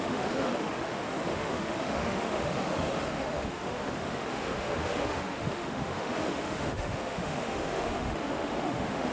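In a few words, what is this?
ocean surf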